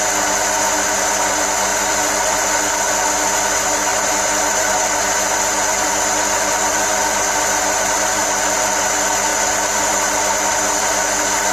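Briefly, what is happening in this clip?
Large Chinese metal lathe running at a steady speed, its motor and gearing giving a steady hum with several held tones.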